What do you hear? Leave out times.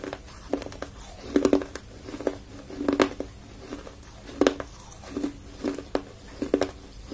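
A person chewing and crunching pieces of baked clay.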